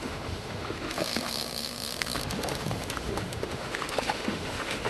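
Flowing stream water with small splashes from a hooked rainbow trout at the surface. Just after a second in comes a short run of about five high-pitched pulses.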